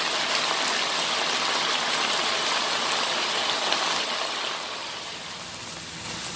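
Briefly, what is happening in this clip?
Chicken and vegetables sizzling in a wok.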